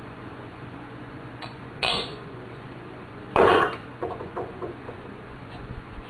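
Metal clanks at the valve of an empty steel propane tank as it is worked by hand and with a metal rod: two loud knocks about two and three and a half seconds in, then a few lighter clinks.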